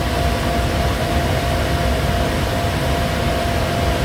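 Cockpit noise of a Bombardier Challenger 350 jet in flight on approach: a steady rush of airflow and engine rumble, with two faint steady hums above it.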